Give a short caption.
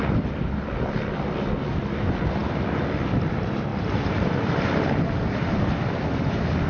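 AgustaWestland AW101 Merlin helicopter flying low past, its three turbine engines and rotor making a loud, steady noise.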